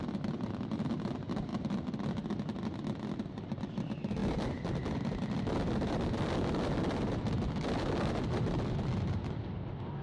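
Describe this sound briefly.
Fireworks display's final barrage: a dense, continuous rumble of firework bursts and crackles packed so tightly that they merge, very loud on the microphone.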